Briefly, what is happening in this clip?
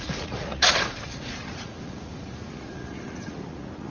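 Steady low outdoor ambience, like wind.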